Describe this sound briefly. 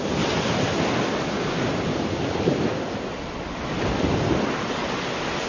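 Ocean surf.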